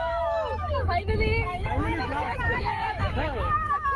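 Several people singing and shouting together at once, with long drawn-out calls, over the low rumble of the moving vehicle they are packed into.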